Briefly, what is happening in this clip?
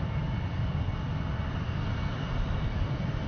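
Boeing 737-800's CFM56-7B turbofans at takeoff thrust on the takeoff roll: a steady high whine over a low rumble.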